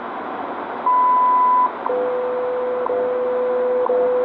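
WWV shortwave time signal through the receiver's hiss: the high minute-marker beep, about 0.8 s long, sounds about a second in to mark the top of the minute. A steady lower tone then follows, broken by a short tick each second.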